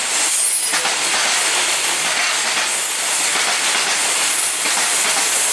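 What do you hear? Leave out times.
A freight train's container flat wagons rolling past: a steady rush of wheel and rail noise, with clacks as the wheels cross rail joints.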